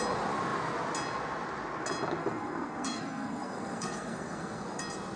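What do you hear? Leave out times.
Road traffic hum with a car passing.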